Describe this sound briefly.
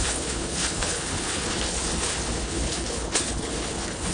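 Gloved hands rubbing texturizer cream through wet hair: soft, repeated rustling.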